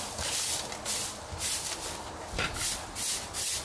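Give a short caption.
Straw broom sweeping across a dirt-and-wood-chip floor.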